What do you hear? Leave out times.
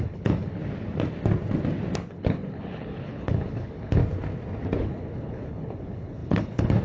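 Aerial fireworks display.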